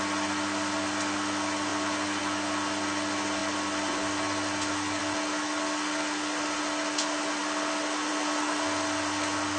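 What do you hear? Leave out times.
High-current transformer humming steadily under load as it drives current through graphite blocks and a steel ball, heating the ball red-hot until the graphite burns. The hum is a low, fixed drone over a steady hiss.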